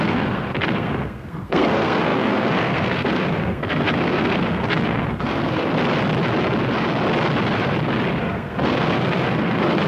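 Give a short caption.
Artillery barrage and explosions, a continuous din of many overlapping blasts, on an old 1951 film soundtrack.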